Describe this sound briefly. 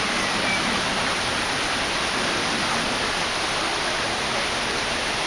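Shallow stream running over stones, a steady rush of water.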